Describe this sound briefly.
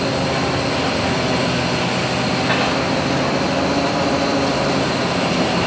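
Steady drone of a commercial longliner's engine and deck machinery.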